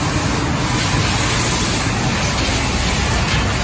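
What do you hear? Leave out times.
Steady hiss of water spraying from a self-serve dog-wash hose onto a wet dog's coat and the stainless-steel tub.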